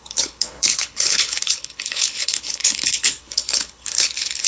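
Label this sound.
plastic wrap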